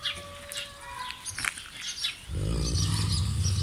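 A large Anatolian shepherd dog growling low and steadily for nearly two seconds, starting about two and a half seconds in. Small birds chirp faintly in the background.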